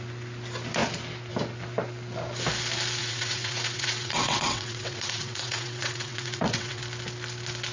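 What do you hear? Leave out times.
Large spoon stirring rice and shrimp in a metal pot: irregular scrapes and knocks against the pot.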